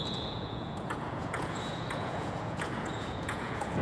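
Table-tennis rally: a celluloid ping-pong ball clicking off paddles and the table, about seven sharp hits at uneven spacing.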